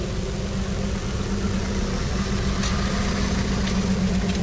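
A vehicle engine idling steadily, a low even hum, with a few sharp clicks in the last two seconds.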